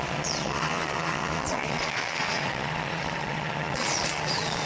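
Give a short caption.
Automatic balloon printing machine running with a steady motor hum.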